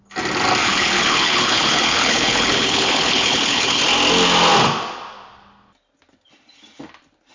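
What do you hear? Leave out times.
Ryobi cordless impact driver driving a long screw through the cabinet's plywood cleat into the wall.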